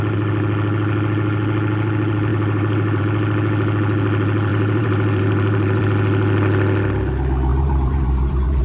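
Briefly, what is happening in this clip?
A Dodge Charger Hellcat's supercharged 6.2-litre Hemi V8 is remote-started from the key fob after a few short clicks.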